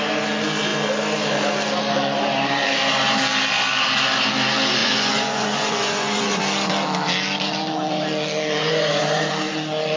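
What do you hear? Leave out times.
Several junior sedan race cars' engines running at speed as the cars lap, the engine notes wavering up and down continuously.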